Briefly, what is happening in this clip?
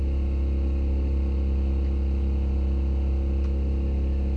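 A boat engine running steadily at constant speed, a loud low drone with an even rhythmic beat, heard inside the sailboat's cabin.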